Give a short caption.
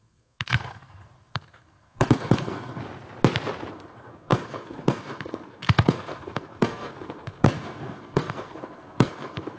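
Mega Starlight Show firework cake firing.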